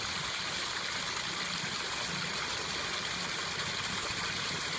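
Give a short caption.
Steady trickle of running water in a garden koi pond, unchanging throughout.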